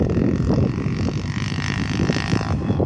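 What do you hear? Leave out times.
Wind buffeting the microphone.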